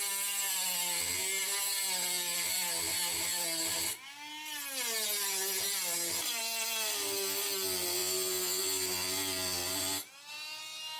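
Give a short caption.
Dremel rotary tool with an abrasive cut-off wheel cutting slots into a penny. The motor whines up to speed, its pitch wavering while it cuts.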